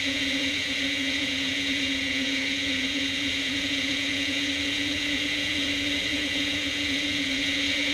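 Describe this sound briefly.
Steady rush of airflow over a hang glider in flight, heard from a camera mounted on the wing, with a steady low hum underneath that drifts slowly in pitch.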